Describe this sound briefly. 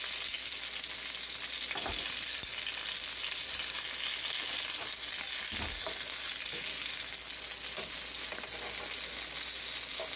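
Italian sausages with sliced peppers and onions sizzling in a frying pan: a steady high hiss of hot fat. Scattered clicks and a couple of duller knocks come from metal tongs against the pan as the sausages are turned.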